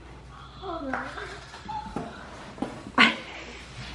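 Cardboard box being handled and its flaps pulled open, with a brief sharp rustle about three seconds in, under soft, quiet voice sounds.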